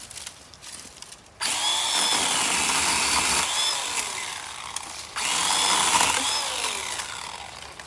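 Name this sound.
pole saw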